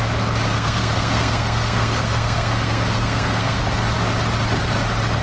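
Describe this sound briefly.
Steady road and engine noise heard from inside a vehicle cruising on a highway, with a constant low hum.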